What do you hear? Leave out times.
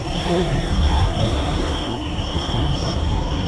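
Quadcopter drone's electric motors and propellers spinning up for takeoff.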